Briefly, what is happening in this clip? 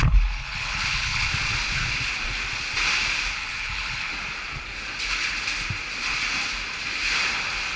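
Water running steadily through a cave passage.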